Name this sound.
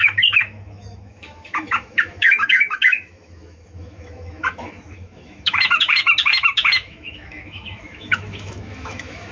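bulbul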